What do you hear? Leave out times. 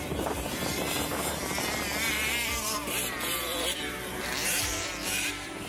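Small two-stroke petrol engines of several 1/5-scale RC cars running at once, revving up and down with wavering, overlapping pitches as the cars race and jump.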